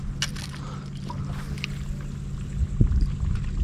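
Steady low hum from the bass boat's motor over a low rumble of wind and water, with a single light click about three seconds in.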